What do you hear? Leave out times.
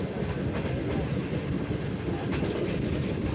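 Passenger train running, heard from aboard: a steady rumble of wheels on rail, with a few irregular clacks as the wheels pass rail joints.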